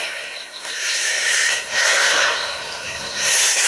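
A person breathing close to the microphone: a few noisy breaths, each swelling and fading, with outdoor ambience between them.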